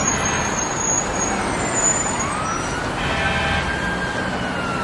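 Street ambience: steady traffic noise with a faint siren wailing, its pitch slowly rising and falling. A brief pitched sound a little after three seconds in.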